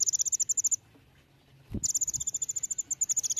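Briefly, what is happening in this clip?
Van Hasselt's sunbird (kolibri ninja) singing.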